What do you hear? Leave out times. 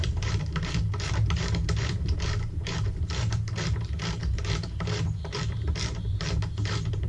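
Ratchet wrench clicking in quick, steady strokes as it tightens the nuts holding an outrigger base to a boat's T-top, with a low steady rumble underneath.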